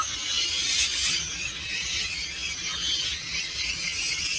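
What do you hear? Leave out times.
Forest ambience carried by a steady, high insect chorus.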